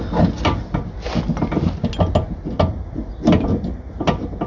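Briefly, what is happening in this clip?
Rear brake caliper piston being wound back into its bore with a caliper wind-back tool: a string of irregular, sharp metallic clicks and ratchet-like ticks as the tool is turned.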